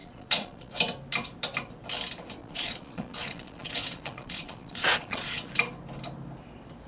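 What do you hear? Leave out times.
Socket ratchet wrench clicking in quick runs of strokes as bolts are tightened.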